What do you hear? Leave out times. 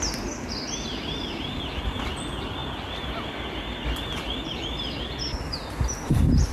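Outdoor city ambience: a steady low rumble.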